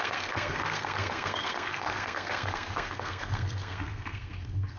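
Audience applauding, the clapping thinning and dying away toward the end.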